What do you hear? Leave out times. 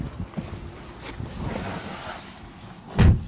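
Getting into the driver's seat of a Subaru Legacy B4 2.0GT spec.B: rustling and a few knocks.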